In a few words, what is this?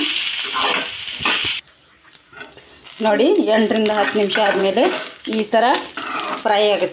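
frying food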